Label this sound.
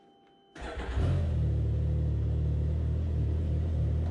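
motorcycle engine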